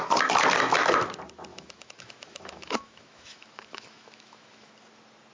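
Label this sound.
stacking cups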